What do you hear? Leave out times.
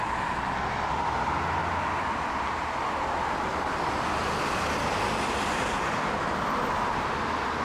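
City street traffic, vehicles passing in a steady wash of noise that swells and fades.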